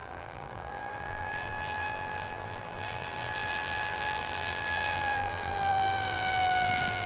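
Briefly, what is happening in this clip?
Dynam Hawksky electric model glider flying past under power, its electric motor and propeller giving a steady whine. The pitch rises slightly as it approaches.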